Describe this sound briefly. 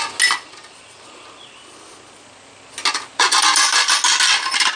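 Metal dip basket holding a lawn mower carburetor clinking and rattling against the rim of a can of carburetor parts cleaner as it is lifted by its wire handle. A string of sharp separate clinks.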